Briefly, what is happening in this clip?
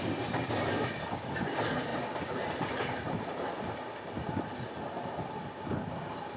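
Indian Railways express train running at speed, heard from aboard: a steady rumble with the clickety-clack of steel wheels striking the rail joints.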